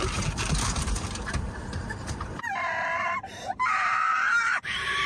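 Rustling and knocking, then a young woman screaming in fright, three high-pitched shrieks in a row, the middle one the loudest and longest.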